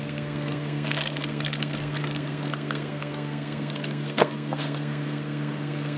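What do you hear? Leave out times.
Packaging rustling and small parts clicking as a box is opened and its bike part handled.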